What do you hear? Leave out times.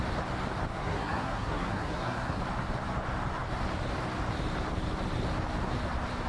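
Motorcycle engine running at a steady cruising speed of nearly 60 mph, its note holding level, under heavy wind and road noise on the microphone.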